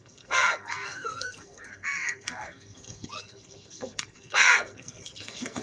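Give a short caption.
A flock of house crows cawing.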